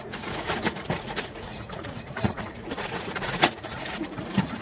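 Scattered light knocks and clinks, about five standing out, from a stainless steel tumbler and other items being handled on a kitchen counter.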